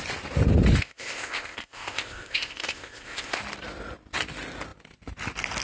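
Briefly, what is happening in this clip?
Footsteps pushing through tall grass and undergrowth, stems and dry leaves rustling and crackling in uneven bursts.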